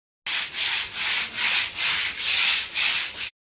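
A stiff-bristled hand broom scrubbing a wet concrete floor in brisk back-and-forth strokes, about seven strokes at roughly two a second, stopping abruptly.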